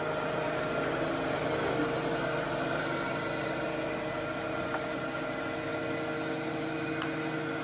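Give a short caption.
Chevalier FSG-1224 AD surface grinder running: a steady machine hum of several held tones that swells and eases a little, with a couple of faint clicks.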